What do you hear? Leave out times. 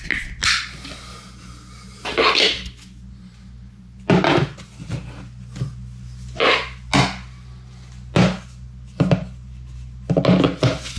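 Hollow plastic stool legs being knocked, pressed and twisted into the sockets of a plastic seat: a series of knocks and clicks.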